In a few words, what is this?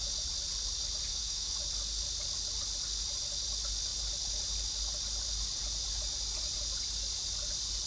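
cicada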